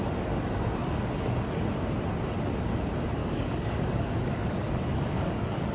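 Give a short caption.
City street traffic.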